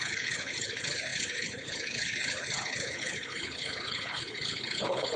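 A heavy vehicle engine running steadily at idle, likely the recovery crane holding its hooks over the overturned lorry. A louder, rougher sound rises over it about four and a half seconds in and lasts just under a second.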